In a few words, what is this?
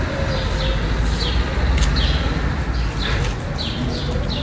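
bird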